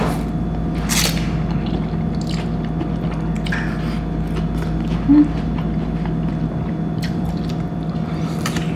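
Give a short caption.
A person biting into and chewing raw bitter melon, with scattered wet mouth clicks.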